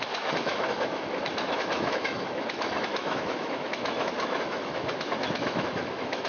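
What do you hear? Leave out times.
Passenger train hauled by an electric locomotive passing at speed.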